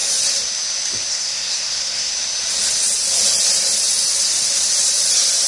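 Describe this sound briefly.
Belt grinder running with a steady high whine while G10 knife scales are ground on the contact wheel.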